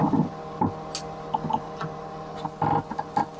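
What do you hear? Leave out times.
Wooden spoons ticking and knocking against a pot as a ring of sfenj dough fries in hot oil, with light crackles from the oil.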